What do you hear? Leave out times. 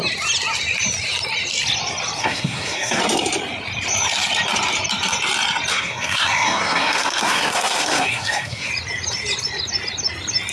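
A wooden hand cart carrying a diesel pump set being pushed and pulled over a dirt track.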